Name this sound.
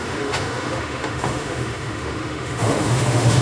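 water tap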